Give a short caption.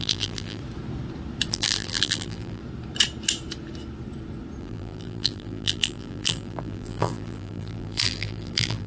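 Small steel parts of a pair of typewriter key ring pliers clicking and tapping irregularly as they are handled and a plate is fitted back into the tool's head.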